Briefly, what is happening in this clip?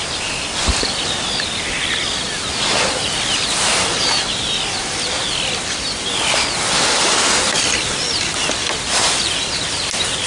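Small birds chirping steadily in the background.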